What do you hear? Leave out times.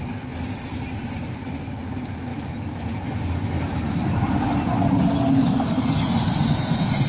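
An Indian express train passing at speed.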